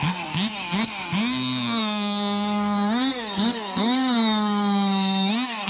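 Racing chainsaw being warmed up: its two-stroke engine is blipped over and over, the pitch jumping up and dropping back, and held at a steady high-pitched idle for a second or so between runs of blips.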